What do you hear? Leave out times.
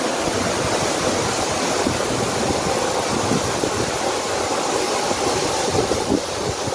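Waterfall: water pouring down a tall rock face and splashing into the pool below, a steady rush.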